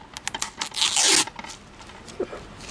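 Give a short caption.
Fingernails picking and scratching at the plastic seal on a DVD case, with scattered clicks and scrapes of plastic.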